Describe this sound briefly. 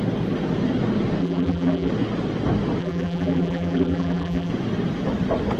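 Steady low rumble and hum of background machine noise, like a running motor, at an even level.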